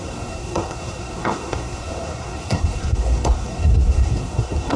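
Long-handled metal skimmer knocking against a large metal stockpot of boiling sheep heads as the foam is skimmed off: about five sharp taps, each with a short metallic ring. A low rumble comes about four seconds in.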